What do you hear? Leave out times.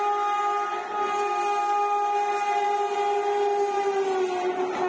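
WAP-4 electric locomotive sounding a long, steady horn blast as it approaches at speed.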